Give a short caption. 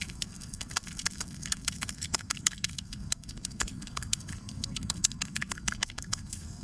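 Dense, irregular crackling and clicking over a low rumble, from a hand pressing and working in wet mud and grass roots at a pond's edge.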